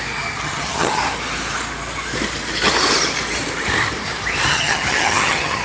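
Radio-controlled off-road buggies racing on a dirt track: motors whining up and down in pitch as they speed up and slow, over a steady noise of tyres on loose dirt, with a few sharp knocks.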